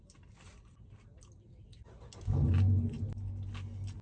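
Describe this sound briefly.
A person chewing a mouthful of crispy fried chicken sandwich, with small crunches and mouth sounds.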